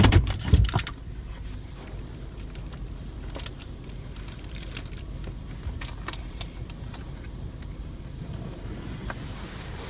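Inside a car entering an automatic car wash: a short clatter of sharp clicks and rattles about a second in, then a faint low rumble with scattered light ticks and one more click near the end.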